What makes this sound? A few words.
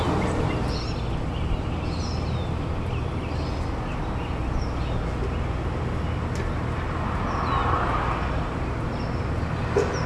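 birds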